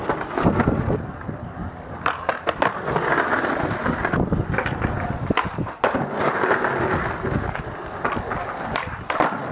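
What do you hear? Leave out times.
Skateboard wheels rolling over concrete and paving slabs, with repeated sharp clacks of the board popping and landing.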